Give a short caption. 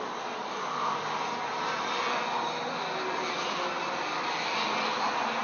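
Several ROK Senior racing karts' 125cc two-stroke engines buzzing on track, their pitch rising and falling as they brake and accelerate through the corners.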